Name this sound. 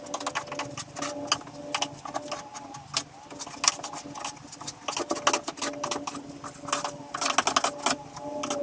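boat hull work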